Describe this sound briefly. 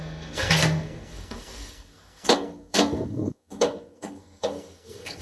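Gendre Otis lift with a single-speed drive.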